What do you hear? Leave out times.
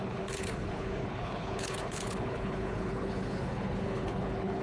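A train's steady hum with a held tone, slowly growing louder as it approaches.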